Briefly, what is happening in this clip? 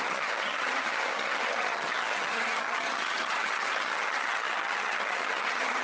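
Large audience applauding steadily, a dense continuous clapping.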